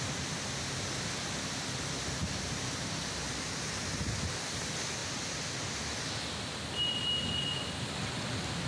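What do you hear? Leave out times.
Steady rushing noise of wind on the microphone over fast-flowing floodwater.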